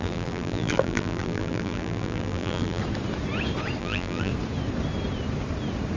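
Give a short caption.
A spinning rod being cast.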